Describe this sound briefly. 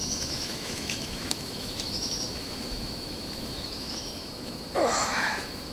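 A steady high-pitched insect drone in woodland.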